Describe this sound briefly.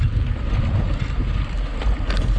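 A mountain bike ridden fast over gravel and rough track: steady wind rumble on the microphone, with frequent rattles and knocks from the bike.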